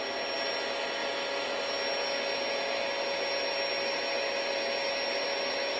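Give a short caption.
Built-in electric pump of a SoundAsleep Dream Series queen air mattress running steadily in deflate mode, drawing the air out of the mattress: a constant whir with a fixed high whine.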